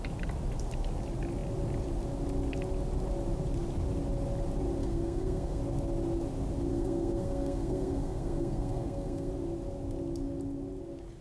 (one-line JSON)
{"title": "Warren Woods State Park, Red Arrow Highway, Sawyer, MI, USA - Train Drops", "date": "2015-02-07 15:16:00", "description": "Droplets from the partially unfrozen surface of the Galien River and low train calls in the distance.", "latitude": "41.84", "longitude": "-86.62", "altitude": "195", "timezone": "America/Detroit"}